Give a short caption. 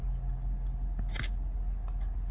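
Paper baseball trading cards being flipped through by hand, each card slid off the stack with a soft swish and tapped onto the pile, giving light irregular clicks.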